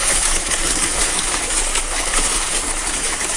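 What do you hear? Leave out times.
A net packed with fish thrashing at the water's surface: dense, continuous splashing with many sharp slaps and spatters.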